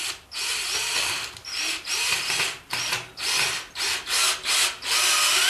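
Corded drill driving a 3-inch star-head deck screw into a wooden post. The trigger is pulsed in a string of short bursts at first, then held for a longer unbroken run from about four and a half seconds in.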